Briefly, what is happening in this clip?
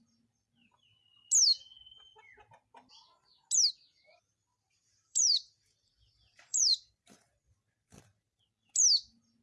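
Female white-eye (pleci) calling.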